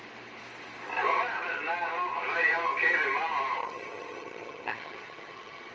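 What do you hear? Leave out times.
Other CB operators' voices coming in over a Galaxy Saturn radio's speaker above a steady hiss of static, in two transmissions.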